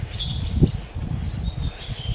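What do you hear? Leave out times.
Songbirds singing from the woods.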